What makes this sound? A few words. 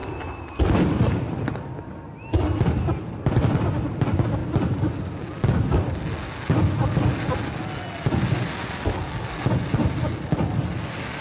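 fireworks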